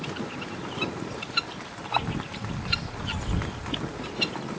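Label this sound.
guineafowl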